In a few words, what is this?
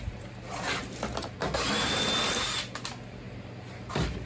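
cordless drill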